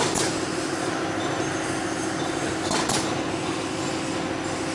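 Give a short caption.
Steady workshop hum at one pitch.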